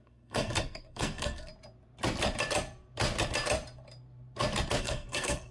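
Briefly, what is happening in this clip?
1925 AEG Mignon 4 index typewriter being speed-typed.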